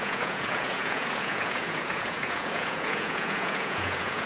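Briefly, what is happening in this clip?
Audience applauding steadily.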